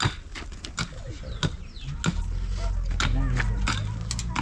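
Irregular sharp knocks from building work, around eight of them, over a low steady hum that sets in about halfway through.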